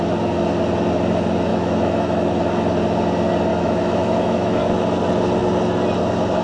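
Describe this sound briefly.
Tow boat's engine running steadily at speed, its note stepping slightly up or down a few times, over the constant rush of the churning wake.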